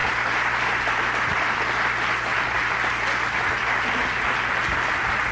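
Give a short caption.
Audience applauding: a steady round of clapping from a large crowd.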